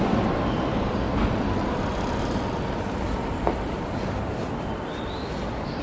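Road noise of a vehicle going by on the street, fading slowly away, with a single light click about three and a half seconds in.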